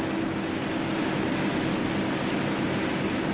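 Steady drone of a steam-turbine ship's engine-room machinery: an even rushing noise with a constant hum underneath.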